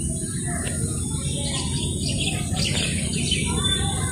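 Birds chirping, with a cluster of calls about one and a half to three seconds in, over steady low background noise.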